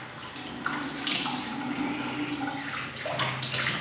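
Water from a running tap into a bathroom basin, with irregular splashes as water is scooped up in the hands and splashed onto the face.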